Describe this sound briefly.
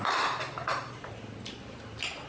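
Metal spoon clinking and scraping against a ceramic bowl during eating: a handful of irregular sharp clinks.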